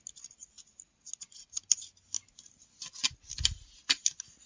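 Light clicks and taps of plastic parts being handled, from the opened Lyft sign's housing and circuit board. A cluster of louder knocks comes about three to four seconds in.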